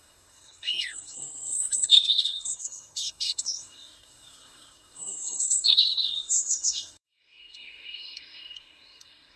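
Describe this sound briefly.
Small songbirds chirping and singing in bursts of short high chirps, quick trills and downward-sweeping notes, with quiet pauses between the bursts.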